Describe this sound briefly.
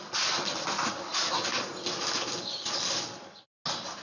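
Corded electric orbital sander running with a steady, even hum as it sands the primer coat on a plywood hull flat.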